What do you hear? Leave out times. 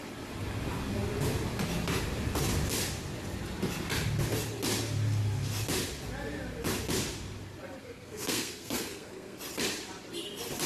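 Gloved punches smacking into handheld focus mitts during pad work: sharp slaps coming in quick combinations of two or three.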